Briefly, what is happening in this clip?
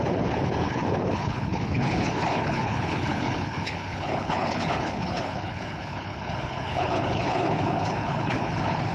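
Heavy diesel machinery running.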